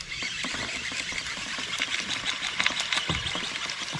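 Scattered clicks and knocks from a fishing rod and reel and the kayak as an angler fights a hooked largemouth bass, with a cluster of clicks about two and a half seconds in and a low thump just after, over a steady low rumble.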